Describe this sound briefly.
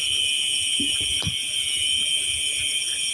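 Steady high-pitched chorus of night insects trilling in grass.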